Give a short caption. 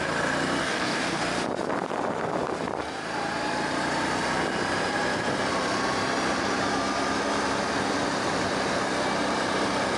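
ATV (four-wheeler) engine running as it rides along a dirt road, its pitch shifting with the throttle.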